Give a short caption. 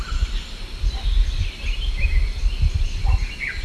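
A chorus of wild birds calling, with many short chirps and whistled notes from several birds scattered through the whole stretch, over a steady high thin tone.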